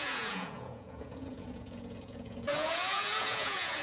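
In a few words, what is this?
motorcycle engine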